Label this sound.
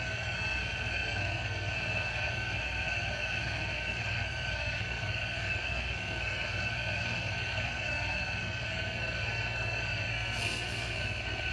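buggy engine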